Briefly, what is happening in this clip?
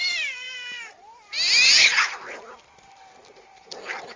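Cats in a fight standoff caterwauling.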